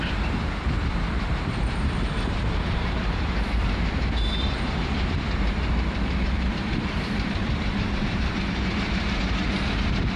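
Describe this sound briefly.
Twin ALCO diesel locomotives working hard under heavy throttle, a deep engine rumble with a hiss over it. It grows steadily louder as they approach. The thick black exhaust smoke marks the engines being run hard to pull the train.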